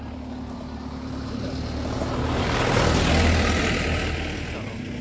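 A motor vehicle passing by, its engine noise swelling to a peak about three seconds in and then fading away.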